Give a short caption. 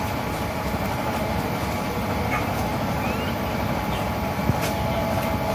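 Newborn kittens nursing, giving a few faint, short, high-pitched squeaking mews now and then.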